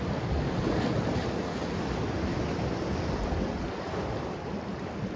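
Lake waves washing against a rocky shoreline, a steady rush of water, with wind rumbling on the microphone.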